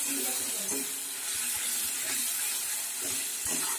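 Tomato, onion and ginger-garlic paste frying in hot oil in an aluminium kadai: a steady sizzle, with a metal spatula scraping and stirring through it.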